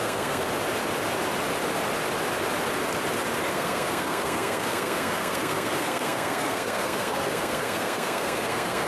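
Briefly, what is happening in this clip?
Steady rush of a flowing river's current, an even hiss of water.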